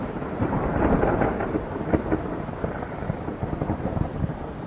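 Thunder: a crackling peal that swells in the first second, peaks about one and a half seconds in, then rumbles and crackles slowly down, over steady rain.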